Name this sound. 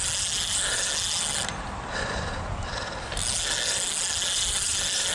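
fishing reel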